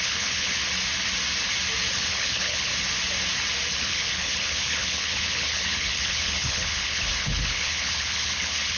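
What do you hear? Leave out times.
Ground pork frying with garlic in a nonstick pan, sizzling steadily.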